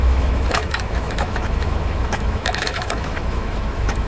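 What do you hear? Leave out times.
Prairie dog drinking from the metal sipper spout of a hanging water bottle: irregular small clicks and ticks of its mouth working the spout, coming in uneven clusters.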